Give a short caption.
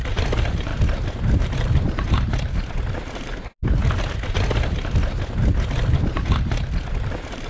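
Wind buffeting an action camera's microphone while a mountain bike rattles and knocks over rough stone steps.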